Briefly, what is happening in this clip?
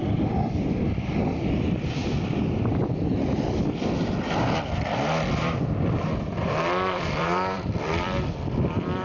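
A DA-120 twin-cylinder two-stroke petrol engine and propeller on a 104-inch Extra aerobatic RC model plane in flight. Its pitch sweeps up and down over and over, with two long steady high-power stretches.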